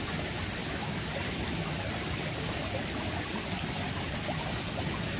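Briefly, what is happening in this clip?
Small shallow stream trickling over rocks, a steady rush of water, with a few faint clicks.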